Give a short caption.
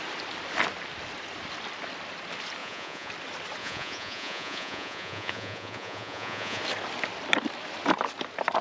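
Steady rush of churning water in a dam's tailwater outflow.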